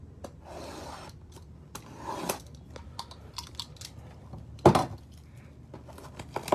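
Utility knife slicing through the cellophane shrink-wrap on a sealed trading-card box, followed by the plastic wrap being torn and pulled away: a short scraping cut, then scattered crinkles and clicks with one louder crack about four and a half seconds in.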